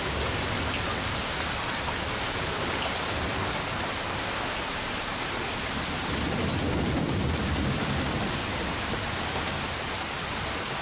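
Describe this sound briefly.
Heavy rain pouring steadily onto dry sandy ground during a thunderstorm.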